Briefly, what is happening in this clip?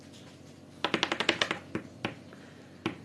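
Long fingernails tapping and clicking: a single tap.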